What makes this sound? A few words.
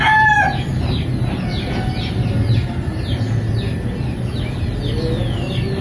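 rooster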